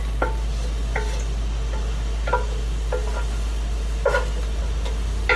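A wooden spoon knocking and scraping sautéed vegetables out of a skillet into a glass bowl: about six light knocks with brief ringing, spaced irregularly, the loudest a little past three and a half seconds in.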